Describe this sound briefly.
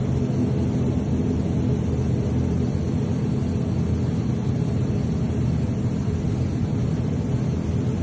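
Turboprop airliner's engine and spinning propeller droning steadily, heard from inside the passenger cabin. The pitch holds steady throughout.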